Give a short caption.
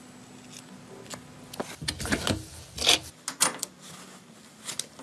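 A socket and ratchet wrench on a rusted bolt. After a quiet start there is a string of irregular metal clicks and clanks, about a dozen, as the tool is fitted and turned.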